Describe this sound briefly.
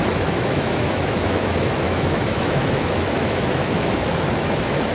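Rushing white water of a highland river cascading over a small rock fall into a pool, a steady, unbroken roar.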